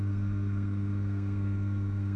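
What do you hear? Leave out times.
Electric motor and propeller of an E-flite Apprentice RC trainer plane running steadily in flight, heard up close from an onboard camera.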